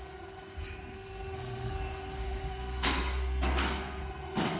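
Steady machine hum over a low rumble, with two short bursts of noise about three seconds and four and a half seconds in.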